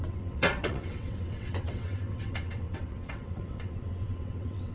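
Light clinks and clatter of a metal pot, utensils and glass canning jars being handled, with one louder clank about two-thirds of a second in, over a steady low hum.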